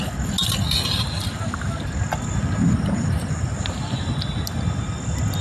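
A spoon clinking against a plate while someone eats noodles: one sharp clink about half a second in, then a few faint taps.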